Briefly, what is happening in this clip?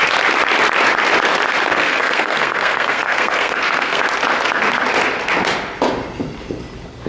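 Audience applauding for a speaker who has just been introduced.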